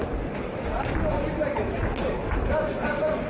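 Boxing gloves landing punches: two sharp smacks about a second apart, over the voices of the crowd and corners in the arena.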